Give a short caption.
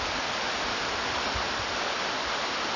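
Small woodland waterfall pouring over a rock lip into a stony stream.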